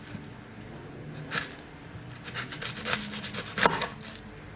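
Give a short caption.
Irregular knocks, clicks and scrapes of food preparation: a large kitchen knife cutting through a whole garlic bulb on a wooden cutting board, and garlic bulbs being set down on a dark roasting tray of halved tomatoes. A faint steady hum runs underneath.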